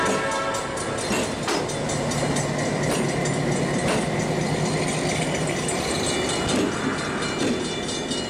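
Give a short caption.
EMD SW8 diesel switcher's eight-cylinder 567 engine running with a steady low hum as the locomotive rolls past close by, with wheel and rail noise and a few clicks.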